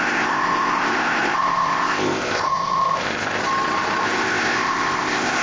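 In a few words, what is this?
backhoe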